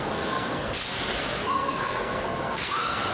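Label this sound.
drill rifle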